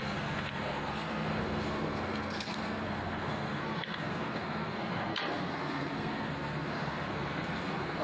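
Woodworking machine for shaping hammer handles running steadily: a low motor hum under a constant rush of noise, with one sharp click about five and a half seconds in.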